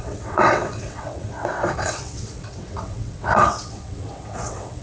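Silicone spatula scraping coarsely ground green chili sambal out of a stone mortar and onto a plate: a few short, faint scrapes, the loudest about three and a half seconds in.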